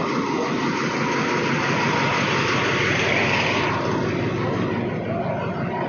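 Alsthom diesel-electric locomotive idling close by, a steady engine rumble. A loud hiss rises over it from about half a second in and cuts off suddenly about three and a half seconds in.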